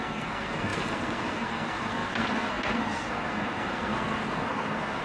Dublin Rd, Belfast, UK - Dublin Road
Recording in front of two bars (Filthy’s and The Points), busy street with many passerby and vehicle traffic. This is a day before Lockdown 2 in Belfast.
Northern Ireland, United Kingdom, 15 October 2020, ~18:00